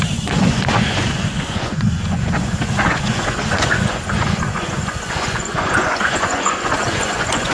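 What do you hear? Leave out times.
Mountain bike riding down rough trail: wind rushing over the ride camera's microphone, with tyres rolling over rock and dirt and the bike knocking and rattling over bumps.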